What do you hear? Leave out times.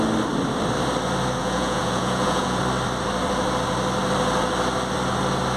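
Diesel engine of a JCB 803Plus mini excavator running.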